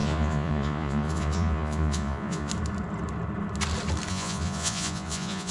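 Burning charcoal in a blacksmith's forge crackling, with many scattered sharp ticks and pops over a steady low hum.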